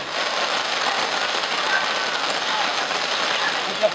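Heavy rain pouring onto a wet street: a steady, even hiss of downpour.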